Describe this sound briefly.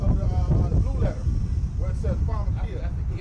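A man's voice talking, the words unclear, over a heavy, constant low rumble.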